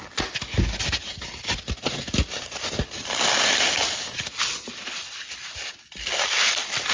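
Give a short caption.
Dry, sun-baked green floral foam being crushed and crumbled between the fingers: gritty crunching and crackling in bursts with sharp little snaps, broken by a few brief pauses.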